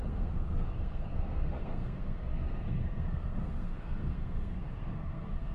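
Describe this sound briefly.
Cabin running sound of a JR East E129 series EMU slowing from about 60 km/h on long-welded rail that has been freshly ground: a steady low rumble of wheels on rail, with a band of steady humming tones from the ground rail surface (rail-grinding sound).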